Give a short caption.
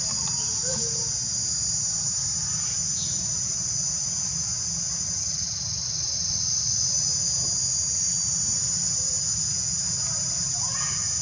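Steady, high-pitched insect chorus shrilling without a break over a low background hum.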